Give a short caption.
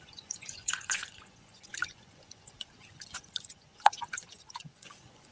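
Wet, sticky slime being squished, stirred and kneaded in a glass bowl.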